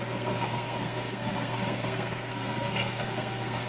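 Steady low hum with a constant hiss over it, unchanging throughout: room tone with no distinct event.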